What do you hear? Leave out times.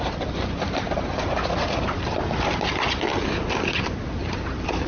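African grey parrot working at a paper-wrapped foraging box with its beak to get it open: irregular paper crinkling and small clicks, with a few sharper snaps now and then.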